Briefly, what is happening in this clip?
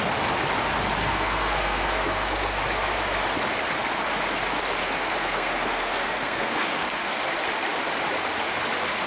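Steady rush of river water flowing over a rocky riffle.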